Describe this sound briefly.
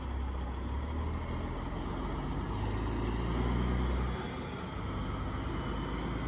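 Semi-truck diesel engines running as the rigs pull past one after another.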